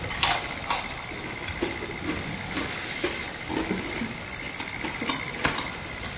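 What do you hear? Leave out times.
Close-up chewing of a breaded fried chicken tender: faint, scattered crunches and wet mouth clicks.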